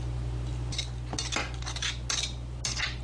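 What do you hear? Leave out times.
Metal chopsticks clinking and scraping against a plate while stirring and lifting spicy stir-fried noodles.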